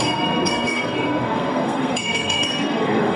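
Metal temple bells struck in pairs, two clangs about half a second apart, repeating about every two seconds, each ringing on briefly over the steady murmur of a crowd.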